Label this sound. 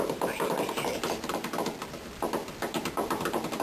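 tapping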